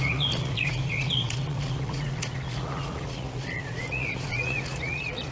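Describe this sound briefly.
A small bird singing: a quick run of short down-slurred notes.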